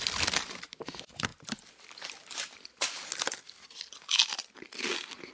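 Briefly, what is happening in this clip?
Eating sounds: chewing French fries.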